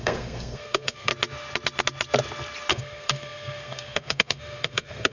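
Pneumatic nailer firing repeatedly, a sharp snap with each nail driven into plywood. About two dozen shots come in quick runs, starting about a second in.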